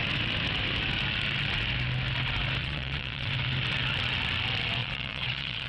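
Demolition derby cars' engines running together in a steady, loud drone.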